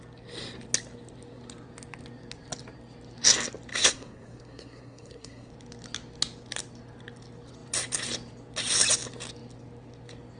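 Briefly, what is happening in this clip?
Close-up eating sounds: cooked Dungeness crab shell being cracked and picked apart, and crab meat chewed. Irregular short cracks and crunches, with a faint steady hum underneath.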